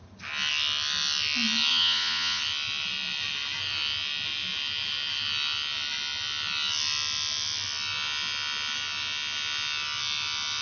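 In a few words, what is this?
hair trimmer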